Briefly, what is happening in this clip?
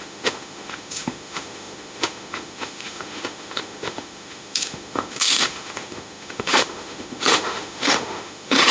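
Close-miked mukbang eating of raw oysters and crisp vegetables.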